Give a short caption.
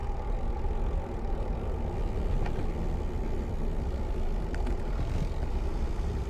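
Wind rushing over an action camera's microphone, with tyre noise from a road bike rolling along pavement, a steady low rumble.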